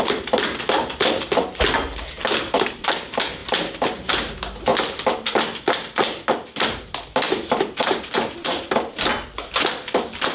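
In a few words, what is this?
tapping on desk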